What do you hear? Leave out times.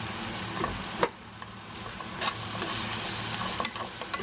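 Pork pieces sizzling as they fry in a soy-sauce and maple-syrup glaze in a frying pan, with chopsticks clicking and scraping against the pan as the meat is stirred and turned.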